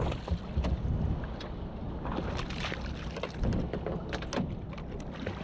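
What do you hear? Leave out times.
Boat's outboard motor idling steadily under water splashing at the hull, with frequent sharp clicks and knocks as the fish is unhooked and the tackle handled.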